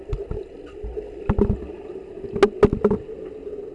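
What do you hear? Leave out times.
Pool water heard underwater through an action camera's waterproof housing during an underwater hockey game.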